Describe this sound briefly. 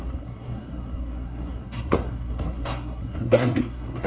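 Things being moved about inside an open refrigerator.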